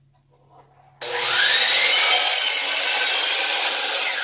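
DeWalt 12-inch sliding compound miter saw switched on about a second in, the blade spinning up with a rising whine and cutting through a wooden board as the head is pushed back toward the fence. Near the end it starts to wind down.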